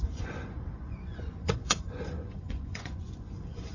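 Small plastic clicks and snaps from a BMW E46 coolant level sensor being twisted and popped out of and into its socket, the two sharpest clicks close together a little under two seconds in, over a low steady hum.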